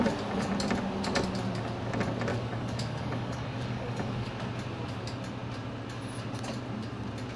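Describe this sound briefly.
Inside a Nissan Space Runner city bus: the engine runs as the bus drives slowly.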